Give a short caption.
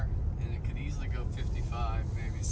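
Steady low road and tyre rumble inside a Tesla's cabin cruising at about 55 mph, with no engine note. Stretches of quiet, indistinct talk come and go over it.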